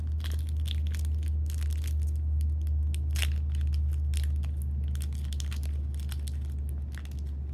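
Foil wrapper of a Pokémon card booster pack being crinkled, pulled and torn open by hand: irregular crackling and rips, with a sharp crack about three seconds in. The wrapper is stiff and hard to tear open.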